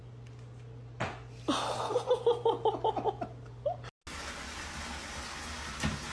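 A knock, then a quick run of short pitched vocal bursts, about five a second. After a sudden break, a steady rush of water at a toilet, with a couple of soft knocks near the end.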